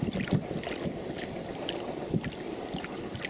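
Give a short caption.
Muddy floodwater lapping and sloshing, with scattered small splashes and wind buffeting the microphone as a steady low rush.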